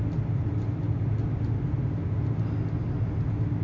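Steady low rumble of a tram running at speed, heard from inside the car, with a faint steady tone above the rumble and a few light ticks.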